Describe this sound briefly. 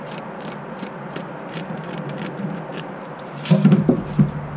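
Metal spoon scraping the scales off whole redear sunfish over a plastic colander: a quick, continuous run of short raspy scrapes and clicks as the scales flick off, with a louder knock or two along the way.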